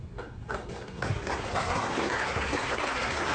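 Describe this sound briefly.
Audience applauding.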